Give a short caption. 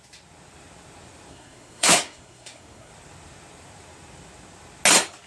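Crosman SR 357 CO2 air revolver firing pellets.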